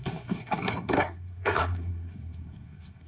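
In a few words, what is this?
engine starter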